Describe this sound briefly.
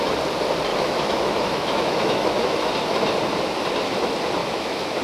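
Steady rush of fast, churning river rapids.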